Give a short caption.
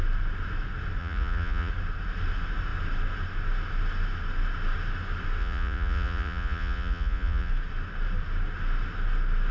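A car driving along at a steady pace: a continuous rumble of engine and tyres on the road, its level wavering, with wind buffeting the microphone.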